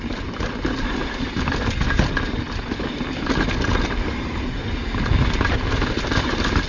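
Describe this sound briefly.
Mountain bike descending a dirt trail: knobby tyres rolling over dirt, rocks and dry leaves, with the bike's chain and frame rattling over bumps in constant clatter. Wind buffets the action-camera microphone with a low rumble.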